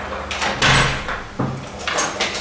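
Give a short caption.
Front door being unlocked and opened.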